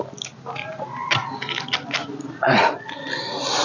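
Hands breaking open a pomegranate's rind and prying out arils, with small cracks and clicks. There is a short loud burst about two and a half seconds in. Near the end a loud breathy sneeze builds up.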